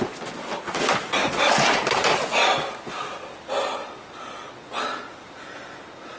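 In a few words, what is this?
man breathing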